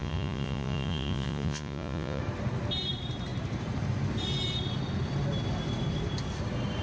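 Street traffic running steadily past, with vehicle horns tooting briefly several times.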